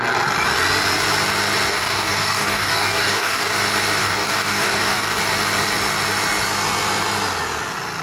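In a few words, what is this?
rotary hammer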